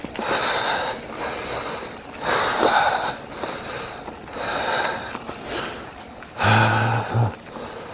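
A rider's heavy breathing close to the microphone, a loud breath about every two seconds; near the end one breath carries a short low hum.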